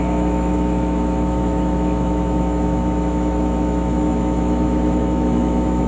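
Steady electrical mains hum with a faint hiss from a wired-microphone sound system, unchanging throughout.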